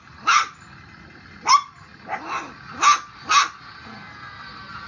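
Puppies yapping: about seven short, high-pitched barks in quick succession, stopping about three and a half seconds in.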